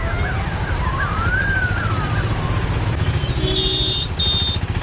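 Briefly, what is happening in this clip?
Steady rumble of wind and a motorcycle engine while riding through traffic, with vehicle horns honking several times.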